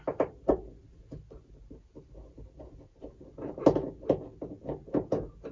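A screwdriver working the mounting screws of a rearview mirror as it is taken down, small irregular clicks and taps of metal and plastic, busiest in the second half.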